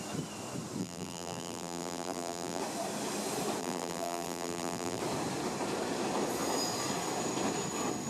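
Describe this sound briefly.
R42 subway train rolling into a station on an elevated steel structure, its steel wheels squealing on and off over the curve under the steady running rumble.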